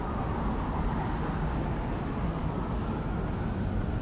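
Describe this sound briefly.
New York City subway train running: a steady heavy rumble.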